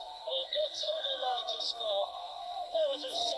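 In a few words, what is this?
commentary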